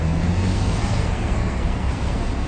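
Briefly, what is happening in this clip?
Steady rumble of road traffic, with low engine hums that swell and fade as vehicles pass.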